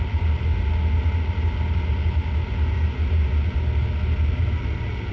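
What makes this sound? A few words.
centrifuge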